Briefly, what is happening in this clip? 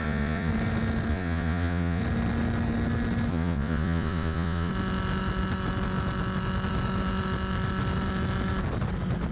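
1970 BMW 2002 race car's four-cylinder engine running hard, heard from inside the car.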